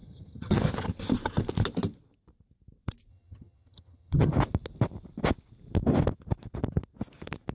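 Handling noise on a phone's own microphone as the phone is unclipped from its dashboard mount and held: irregular clicks, scrapes and rubbing in two bursts, the longer one in the second half. A brief low hum just before the end.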